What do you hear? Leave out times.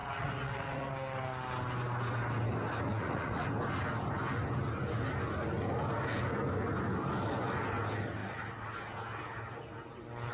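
The Jet Waco biplane in an aerobatic display, its Pratt & Whitney 985 radial engine and propeller running together with a General Electric CJ610 jet engine: a loud, steady engine drone whose tone sweeps up and down as the plane passes, climbs and turns.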